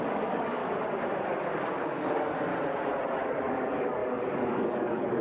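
Jet roar from a formation of PZL TS-11 Iskra jet trainers, each with a single turbojet, flying overhead. It is a steady, loud rushing roar, with a brief higher hiss about one and a half seconds in.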